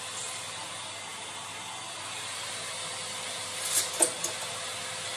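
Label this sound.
vacuum cleaner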